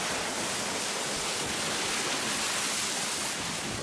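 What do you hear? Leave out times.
Strong wind buffeting the microphone over the steady rush of waves and water along a J80 sailboat's hull under sail.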